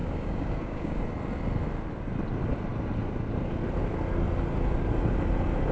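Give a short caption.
Steady wind rush on the microphone over the running engine of a Honda ADV160 scooter, cruising at about 70–80 km/h.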